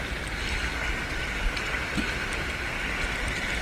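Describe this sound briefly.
Choppy sea water sloshing and lapping around a camera held at the waterline.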